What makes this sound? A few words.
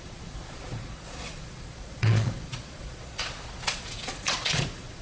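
mug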